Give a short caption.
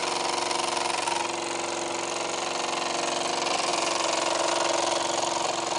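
Wilesco toy steam engine running steadily with its flywheel spinning; it is an old engine with worn pistons.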